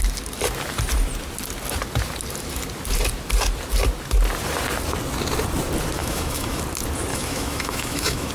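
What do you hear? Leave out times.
Wet soil and mud being dug with a small shovel and packed by hand: irregular scrapes, crunches and soft thuds.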